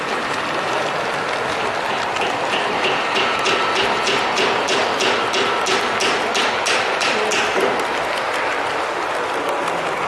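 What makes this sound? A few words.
model train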